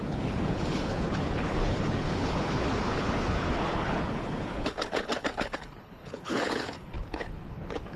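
A rogue wave breaking and surging over the shore: a loud, steady rush of whitewater for about five seconds. It gives way suddenly to a quick run of sharp knocks and clatters, then scattered rustling and bumps.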